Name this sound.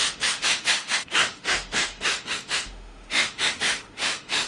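aerosol spray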